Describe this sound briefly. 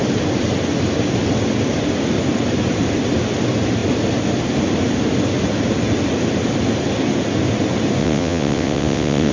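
Steady rush of water from a small waterfall and rapids pouring into a river pool, an even noise that does not change.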